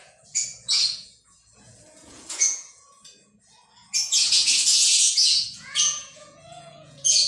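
Indian ringneck parakeets giving several short shrill calls. About halfway through comes a second-long burst of wing flapping.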